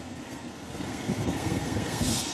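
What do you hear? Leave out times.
Long steel strips scraping as they slide across the steel bed of a sheet-metal guillotine shear, over the steady low rumble of the running machine.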